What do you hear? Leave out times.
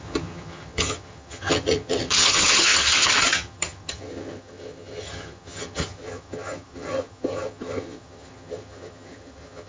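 Hands working scrap craft materials: irregular clicks, taps and rustles.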